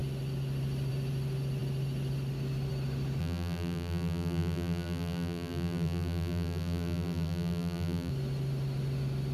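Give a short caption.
Helicopter in steady cruise flight, heard from inside the cabin: a loud, unchanging drone from the rotors and turbine, with a fainter high whine above it.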